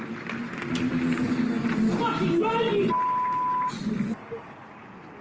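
A man's voice, then a single steady censor bleep of just under a second about three seconds in, covering a swear word, followed by quiet.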